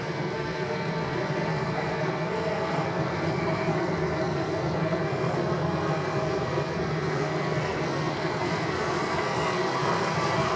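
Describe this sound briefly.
Electric motors and gear drivetrains of radio-controlled scale crawler trucks whining as they crawl slowly.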